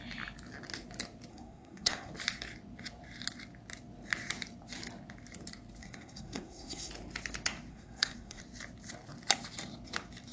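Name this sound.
paper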